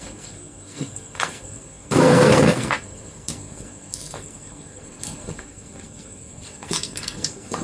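Metal car-alternator parts and tools being handled on a tile floor: scattered clicks and knocks, with one loud harsh scraping noise lasting almost a second about two seconds in.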